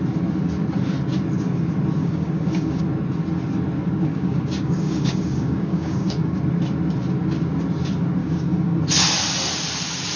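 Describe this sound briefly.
HVLP spray gun spraying acrylic primer.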